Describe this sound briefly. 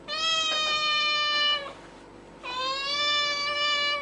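Cats meowing: a series of drawn-out meows.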